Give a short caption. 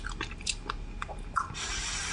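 Close-miked chewing of a crispy spring roll: many small crackles and wet mouth clicks as the wrapper is crunched, with a few louder crunches scattered through.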